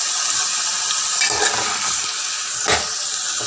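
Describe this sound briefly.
Bitter gourd slices deep-frying in hot oil, a steady sizzle, while a steel spoon stirs them and clinks against the metal pot now and then. The pieces are being fried until golden for a pickle.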